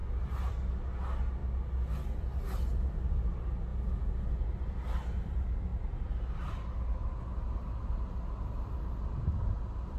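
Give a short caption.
Steady low road and engine rumble inside a moving Mercedes-Benz car, with several brief sharp clicks scattered through it.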